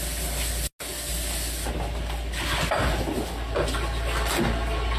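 Food frying under the lid of a stainless steel pan on a gas stove, a steady soft sizzling hiss, with a sharp knock about three seconds in and two lighter knocks after it.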